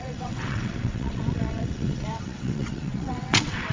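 Outdoor ambience with a low rumble and faint short chirps, and one sharp crack about three and a half seconds in.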